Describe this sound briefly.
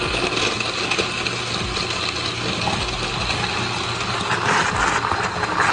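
Oster countertop blender running steadily at speed, churning heavy cream with ice-cold water to whip and separate it into butter.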